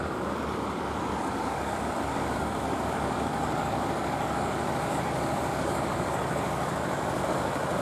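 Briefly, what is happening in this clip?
Zetor tractor diesel engines running under load with a tractor-drawn SKPU 220 forage harvester chopping maize. A steady, dense machinery noise with a low engine hum.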